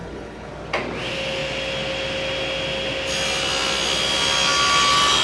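SawStop cabinet table saw switched on about a second in, its motor running up with a steady hum and whine, then the blade ripping a sheet of plywood along the fence, the sound growing louder and brighter as the cut goes on.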